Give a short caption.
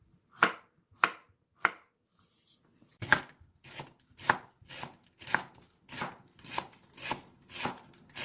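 Kitchen knife chopping vegetables (onion, Korean zucchini, green onion) on a wooden cutting board.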